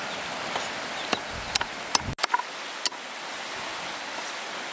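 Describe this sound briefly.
A heavy cleaver chopping raw meat on a round wooden chopping block.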